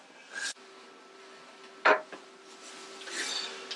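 A sharp metallic click about two seconds in, followed by a fainter tick, as the drill press's spring-returned feed handles are worked and let go.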